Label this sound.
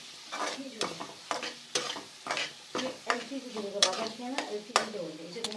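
stir-frying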